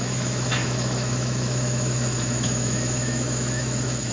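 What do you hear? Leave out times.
Tipper truck's diesel engine running at raised revs to drive the hydraulic hoist as the bed tips a load of soil.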